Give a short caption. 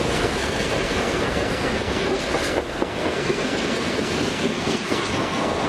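Cars of a mixed freight train (autoracks, hoppers and tank cars) rolling past close by: a steady, loud rumble of steel wheels on rail, with occasional sharp clacks over the rail joints.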